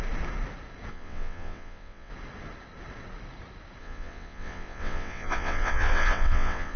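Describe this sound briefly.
Wind buffeting the microphone with a gusty rumble over the wash of shallow sea water.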